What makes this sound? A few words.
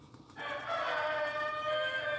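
rooster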